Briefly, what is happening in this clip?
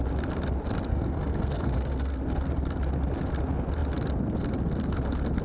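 Steady wind buffeting on a handlebar-mounted bicycle camera's microphone while riding, mixed with road noise.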